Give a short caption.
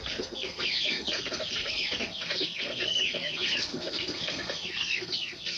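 A flock of young chickens cheeping without pause, many short high falling peeps overlapping one another.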